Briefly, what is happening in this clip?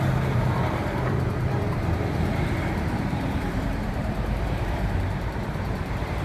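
Motor vehicle engines running with a steady low rumble.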